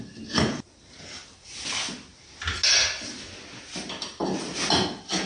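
Ceramic wall tiles being set in tile adhesive: a series of short scrapes and knocks as tiles are pressed and shifted into place and a notched trowel handles the adhesive, the sharpest knock about two and a half seconds in.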